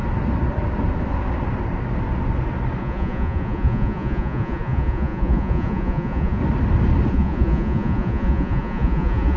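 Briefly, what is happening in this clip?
Steady road noise of a car driving at highway speed.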